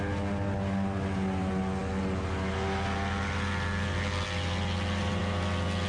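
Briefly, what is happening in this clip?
A farm engine powering corn-harvest machinery runs steadily.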